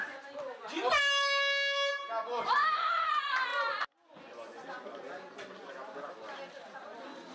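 An air horn sounds once for a little over a second, one steady tone, marking the end of the bout, over crowd chatter and shouting. The sound cuts out abruptly a few seconds later, and quieter crowd chatter carries on.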